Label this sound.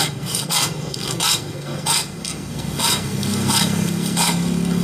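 saw file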